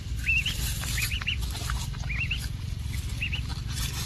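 Ducklings peeping: short, high, arching peeps in twos and threes, repeating throughout, over a low steady rumble.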